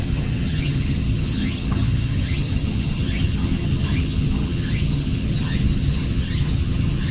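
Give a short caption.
Outdoor ambience: a steady high-pitched drone of insects with many short chirps, over a continuous low rumble on the microphone.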